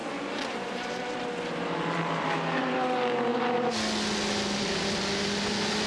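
LMP2 prototype race cars' Gibson V8 engines at racing speed, their engine note falling slightly in pitch as they pass. About three and a half seconds in it cuts to an onboard sound: a steady engine note with more wind and road noise.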